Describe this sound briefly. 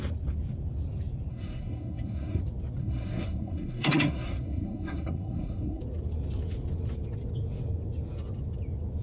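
Hand ratchet clicking in short runs and tools clinking against metal, with a few louder knocks, as the 10 mm transmission pan bolts are backed out. A steady insect chorus and a low hum run underneath.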